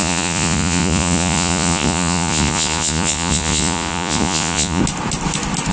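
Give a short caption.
Fried jengkol (dogfruit) being pounded flat through plastic sheeting on a tiled floor with a small metal tool.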